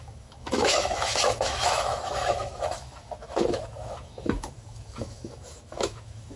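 Lasko 12-inch table fan (model 2027) running with a low steady hum while it oscillates. A burst of clattering and rattling about half a second in, then a few scattered clicks and knocks.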